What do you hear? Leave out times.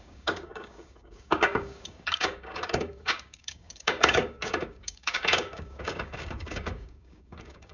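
Socket ratchet clicking in quick spells as it snugs down the nuts on a bench vise's half-inch mounting bolts under a wooden workbench, with knocks of the tools against the bench. There are three spells of work.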